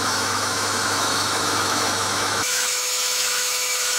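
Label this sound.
bowl cutter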